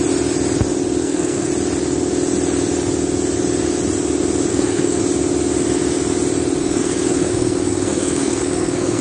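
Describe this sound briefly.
Gravity-feed air spray gun hissing steadily as it sprays paint onto a bus body panel, over a steady machine hum.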